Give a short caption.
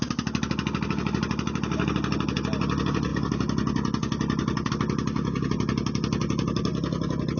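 Engine of a homemade farm truck running steadily.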